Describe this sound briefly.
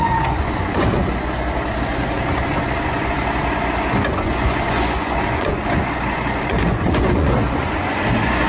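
Mack LEU garbage truck with a McNeilus Contender body and Curotto Can running as it pulls up and stops.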